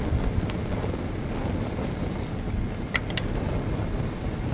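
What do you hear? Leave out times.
Large fire burning over a 1/18-scale toy Hummer H1 model.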